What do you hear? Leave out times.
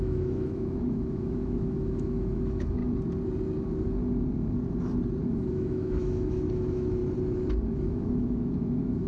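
Kubota U-35-4 mini excavator's diesel engine running steadily at working speed, with occasional sharp knocks and cracks.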